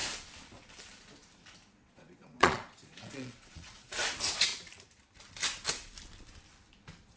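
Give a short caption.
A taped cardboard shipping box being opened: packing tape and cardboard ripped in a series of short tearing strips.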